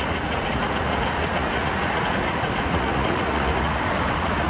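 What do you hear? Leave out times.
Steady hum of urban road traffic.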